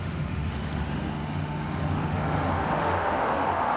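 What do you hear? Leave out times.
Motorcycles riding past one after another, their engines running at a low steady pitch.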